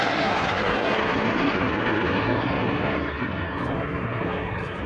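Jet engine roar from a formation of four Northrop F-5E Tiger II fighters passing overhead. The roar is loudest at the start, then slowly fades and grows duller as the jets climb away.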